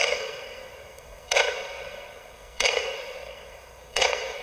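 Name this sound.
percussion strikes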